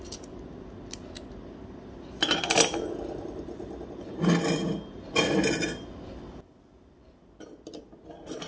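Small metal nut and bolt clinking against the metal body of a rat-trap non-return valve as they are handled and fitted by hand, in three short bursts about two, four and five seconds in.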